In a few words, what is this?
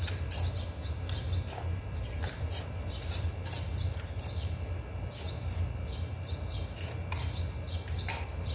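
bird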